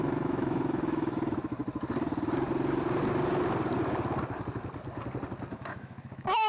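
Honda 250 cc dirt bike engine running as the bike moves along, then faltering and dying away over the following couple of seconds, as when the engine stalls. Near the end, a loud wavering tone cuts in, louder than the engine.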